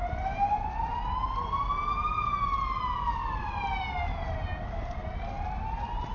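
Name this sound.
siren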